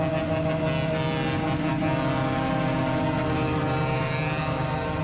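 Tractor-trailer's diesel engine running steadily as the truck drives past close by, a continuous engine drone with a clear pitch.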